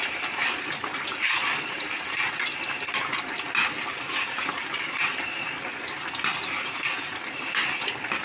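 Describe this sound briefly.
Metal spoon stirring thick tomato sauce in a stainless steel pot, clinking and scraping against the pot's sides and bottom at irregular intervals.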